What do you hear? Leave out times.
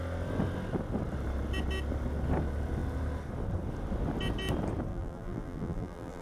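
Hero XPulse motorcycle running along the road with a steady low rumble of engine and wind.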